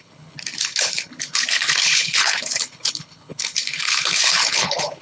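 Hockey card pack wrapper crinkling and tearing as it is opened by hand, in two stretches of rustling with a short pause between.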